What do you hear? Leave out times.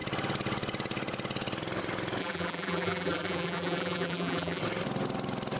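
Small motorboat engine running steadily and loudly under way, with an even pitch.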